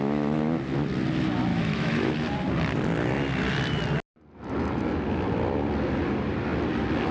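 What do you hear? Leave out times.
Racing ATV (quad) engines revving hard, pitch climbing and falling again and again as the riders accelerate, shift and back off through the corners and hills.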